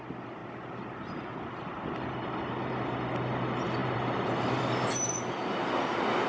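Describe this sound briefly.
An ex-DR V100-class (BR 201) diesel-hydraulic locomotive passes close by with its engine running.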